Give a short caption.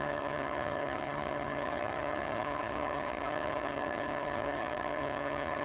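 Air blower on a coal forge running steadily, an even whirring hum over a rush of air through the burning coals.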